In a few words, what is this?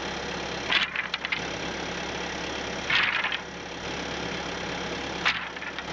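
engine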